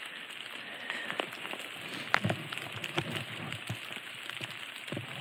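Light rain falling in a forest: a steady soft hiss with a few scattered ticks, like drops landing on leaves.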